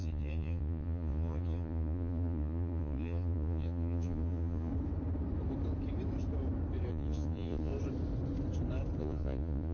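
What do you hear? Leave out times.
Steady low rumble of road and engine noise inside a Chery Tiggo 8's cabin at highway speed on a smooth road, with scattered light ticks. The recording was made to show the vibration that sets in from about 80 km/h, a common complaint among Tiggo 8 owners.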